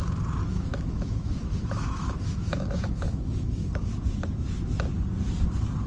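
Fingers scratching and rubbing a cat's head fur close to the microphone, with scattered short clicks and scrapes over a steady low rumble.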